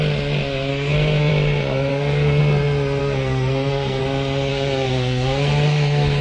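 A motor running steadily at an even pitch.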